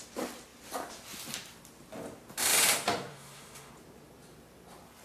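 A few soft knocks and bumps, then a louder scraping slide about two seconds in as a wardrobe is opened.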